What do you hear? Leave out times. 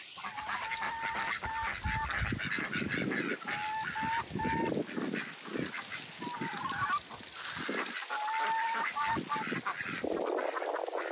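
Farmyard fowl calling in several short runs of clipped, honking notes, with knocking and rustling noises in between.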